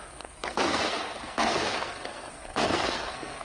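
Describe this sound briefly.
A Fisherman '3rd Down' 200-gram nine-shot fireworks cake firing.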